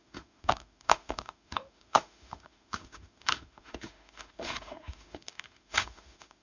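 Slime being squeezed and pulled by hand, giving irregular sharp pops and clicks, sometimes several close together.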